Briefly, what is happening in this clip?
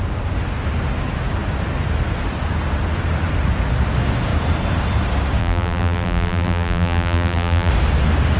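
ChS7 electric locomotive hauling a passenger train as it approaches: a steady, low rumbling noise that grows gradually louder as the train comes nearer.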